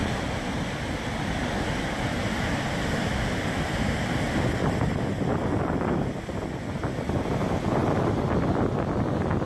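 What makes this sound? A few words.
dam spillway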